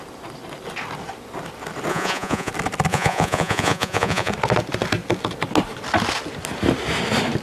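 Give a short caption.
Scissors cutting through a Funko Pop's cardboard window box, separating a side panel from the front: many crisp snips and crunches of cardboard, with handling scrapes and knocks.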